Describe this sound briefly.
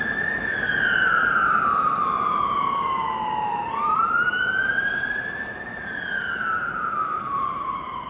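Fire engine siren sounding a slow wail.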